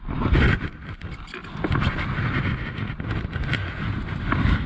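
Wind rumbling on the microphone, with scattered clicks and knocks of tackle against a plastic fishing kayak and one louder thump about half a second in.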